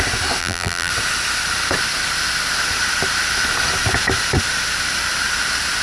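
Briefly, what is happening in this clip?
Steady hiss of water running down a waterfall and over a stream bed, with scattered sharp knocks of footsteps on wet stones.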